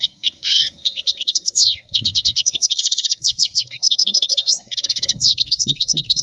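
European goldfinch singing a long, fast run of twittering trills and buzzy notes, starting about half a second in and stopping just before the end.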